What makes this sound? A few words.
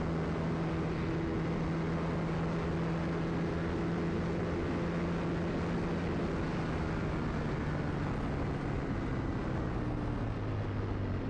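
motorcycle engine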